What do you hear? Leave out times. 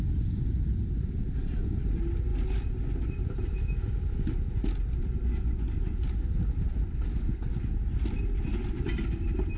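TTC CLRV streetcar running along its rails, heard from a camera mounted on its outside: a steady low rumble with scattered light clicks and brief faint high-pitched squeals.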